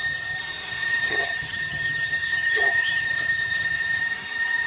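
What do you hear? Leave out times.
Puppies at play, giving short yips and play growls several times, over a steady high-pitched whine and a low rumble.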